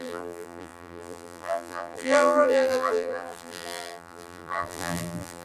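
A dog barking now and then, with people's voices in the background.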